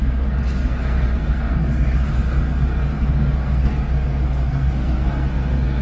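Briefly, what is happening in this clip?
Steady low rumble of freeway traffic, with a faint engine hum.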